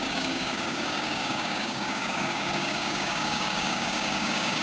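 A motor vehicle engine running steadily, a constant hum with no clear revving or change in pitch.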